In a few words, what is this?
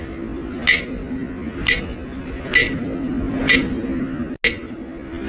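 ticking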